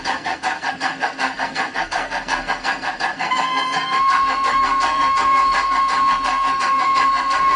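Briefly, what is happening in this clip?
Model steam locomotive sound through a small onboard speaker.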